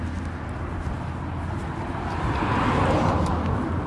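Roadside vehicle noise outdoors: a steady low rumble, with a swell of noise that rises and fades about two and a half to three and a half seconds in, like a car passing.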